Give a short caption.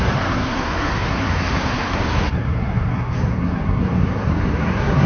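Street traffic noise, with cars and heavier vehicles running.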